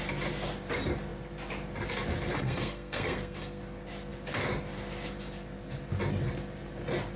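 Close handling sounds of a fishing rod's thread binding being worked by hand at a bench: scattered light clicks and rubs of fingers, thread and tools on the rod, the sharpest click a little past halfway, over a faint steady hum.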